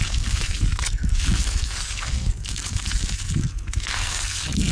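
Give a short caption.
Shallow water splashing and sloshing in many short strokes.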